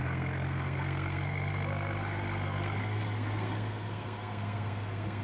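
JCB 3DX backhoe loader's diesel engine running steadily as the backhoe digs, a deep hum that shifts to a slightly lower pitch about halfway through.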